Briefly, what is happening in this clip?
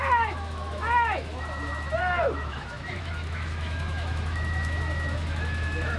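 Steady low rumble of slow parade vehicles passing on a wet street, including a small utility vehicle.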